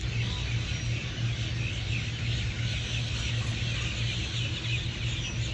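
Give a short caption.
Pond-side wildlife ambience: many small animal calls going on all the time over a steady low hum.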